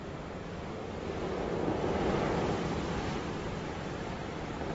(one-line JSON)
{"title": "達仁溪橋, Nantian, Daren Township - the waves", "date": "2018-03-23 11:18:00", "description": "Sound of the waves, Rolling stones\nZoom H2n MS +XY", "latitude": "22.26", "longitude": "120.89", "altitude": "5", "timezone": "Asia/Taipei"}